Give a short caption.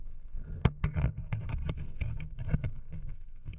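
Wind buffeting an action camera's microphone: a steady low rumble, broken by scattered sharp clicks and knocks.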